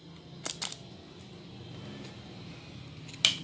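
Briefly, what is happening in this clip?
Scissors cutting a cup-noodle cup: a few sharp snips of the blades.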